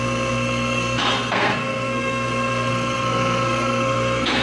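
Two-post car lift's electric hydraulic pump running steadily as it raises the car, with two pairs of short metallic clacks from the lift's arm safety locks, about a second in and again near the end.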